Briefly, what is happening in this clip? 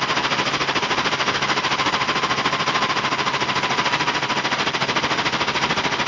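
Helicopter rotor chopping in a rapid, steady beat, with a faint whine above it, as heard from aboard the aircraft.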